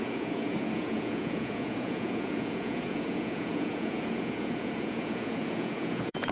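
Automatic car wash heard from inside the car: a steady rush of water spray and rotating brushes working over the car. It cuts off abruptly near the end, followed by a few sharp clicks and knocks.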